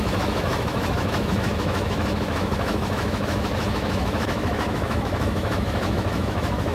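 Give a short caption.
Cog railway train running, a steady rumble with no break or change.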